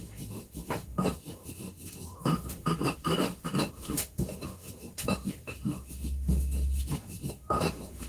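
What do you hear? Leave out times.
Pestle grinding in a mortar, with irregular scrapes and knocks.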